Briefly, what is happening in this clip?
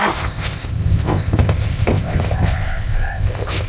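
Chickens clucking and a rooster crowing in the background, over knocks and clicks of household things being moved.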